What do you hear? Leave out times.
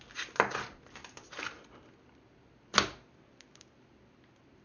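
Thick clay-based butter slime being squeezed, poked and pressed by hand, giving irregular sizzly crackles and sticky popping snaps.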